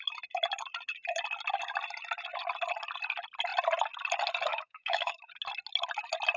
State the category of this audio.
Sound effects > Objects / House appliances